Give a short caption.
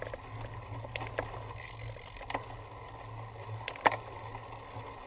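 Cyclocross bicycle being ridden over rough ground: a steady rumble of wind and tyre noise.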